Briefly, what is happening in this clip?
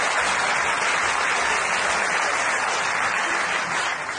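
Theatre audience applauding steadily.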